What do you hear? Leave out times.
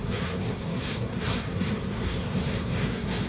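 Airbrush spraying lacquer paint, a loud hiss that surges in short repeated bursts, over a steady low hum.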